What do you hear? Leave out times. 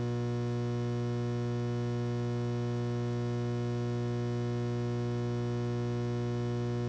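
Steady electrical mains hum, low-pitched with a buzzy edge of higher overtones.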